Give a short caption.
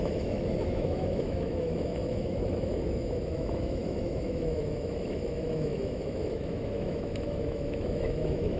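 Segway's electric drive whining steadily as it rolls along.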